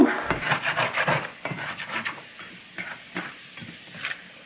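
A spatula scraping and clicking against a stainless steel skillet as diced potatoes are stirred and turned, in irregular strokes that are busier in the first couple of seconds and sparser later.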